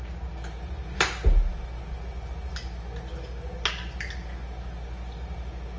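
Scattered clicks and clinks of kitchen utensils and dishes, with a sharper knock and a heavy thump about one and a half seconds in, over a steady low hum.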